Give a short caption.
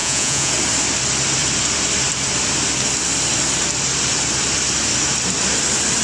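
Corrugated cardboard single facer machine running with a steady mechanical drone and a constant high hiss.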